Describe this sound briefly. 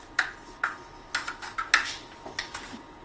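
A plastic syringe tip stirring medicine and water in a small plastic cup, making a run of faint, irregular clicks and taps against the cup.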